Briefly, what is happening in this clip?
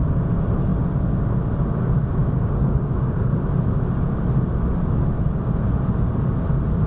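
Abarth 595 Competizione's 1.4-litre turbocharged four-cylinder engine pulling at high speed, heard from inside the cabin over heavy wind and road noise.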